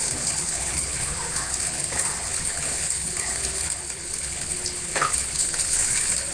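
Hot oil sizzling and crackling in a steel kadhai as crumbled boiled potatoes go in on top of the fried cumin, garlic, ginger and green chilli, with a steel spatula scraping and stirring in the pan. A sharper scrape comes about five seconds in.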